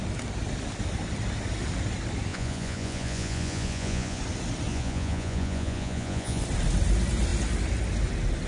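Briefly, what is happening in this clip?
Street traffic on a rain-wet road.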